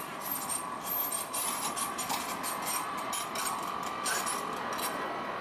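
Alstom Citadis X05 light-rail tram passing close on curved track: its steel wheels make rapid irregular clicking and scraping on the grooved rails, over a steady whine.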